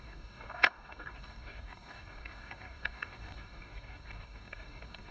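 Baitcasting rod and reel being worked while retrieving a topwater lure: one sharp click about a second in, then faint, scattered ticks.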